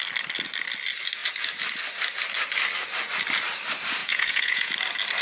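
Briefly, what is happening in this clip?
Aerosol spray paint can in use: the rattle of its mixing ball as it is shaken and the hiss of paint spraying onto metal tin cans.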